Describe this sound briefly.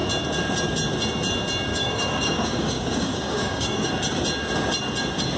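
Freight train's diesel locomotive horn sounding the grade-crossing signal: two long blasts, one short, one long, over the engine's rumble. After the last blast the freight cars roll past with a steady rumble and rattle of wheels on the rails.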